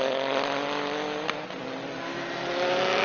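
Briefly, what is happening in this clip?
Race cars passing one after another at speed, their engine notes sliding up and down in pitch as each one goes by, several times. The first pass is the Ford GT GTLM car's twin-turbo V6.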